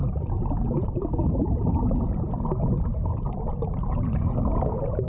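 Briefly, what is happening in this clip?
Underwater sound picked up by a GoPro camera held below the surface: a steady, muffled rush and gurgle of water moving against the camera housing.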